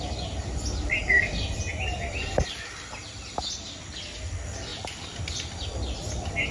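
Small birds chirping and twittering over a low steady rumble of outdoor background noise. A sharp click about two and a half seconds in, and a fainter one a second later.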